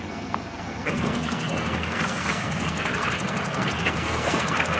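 Diesel engines of heavy construction machines running steadily: first a JCB 3DX backhoe loader, then, after a cut about a second in, an Escort Hydra crane holding a concrete culvert pipe, a little louder.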